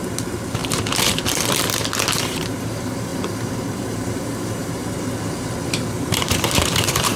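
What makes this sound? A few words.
plastic bag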